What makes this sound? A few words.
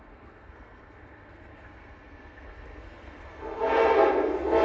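train horn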